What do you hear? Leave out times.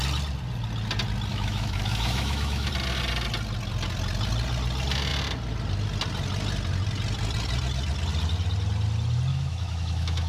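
Off-road vehicle engines running, the revs rising and falling several times as the throttle is worked on a climb.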